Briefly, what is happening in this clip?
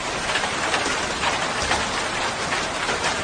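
Steady rain falling: an even hiss with many individual drop hits ticking through it, unchanging throughout.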